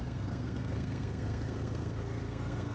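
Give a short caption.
Motorcycle engine running steadily at road speed, heard from the pillion seat, with wind rushing over the microphone.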